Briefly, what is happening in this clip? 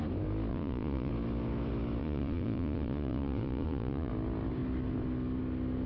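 Single-cylinder trail motorcycle engine running during a ride, its pitch rising and falling several times with changes of throttle.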